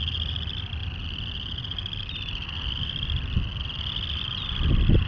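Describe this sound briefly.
A chorus of frogs trilling.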